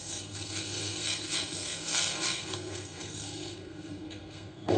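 Granulated sugar poured onto carrot paste in a steel kadai, a rustling hiss that swells and fades over a few seconds. Near the end comes a sudden clank of the steel spatula against the pan.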